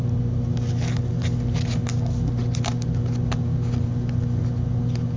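Baseball trading cards handled between the fingers: a few faint light clicks and rustles, mostly between about a half and three and a half seconds in, over a steady low hum.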